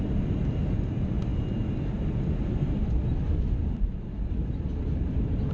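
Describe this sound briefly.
Steady rumble of an Airbus A321's engines and rushing air, heard from inside the cabin as the plane comes down the runway to land.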